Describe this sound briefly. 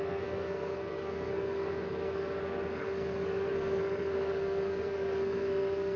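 Daewoo 175 LCV crawler excavator's diesel engine running under load: a steady drone with a strong constant tone that swells slightly now and then.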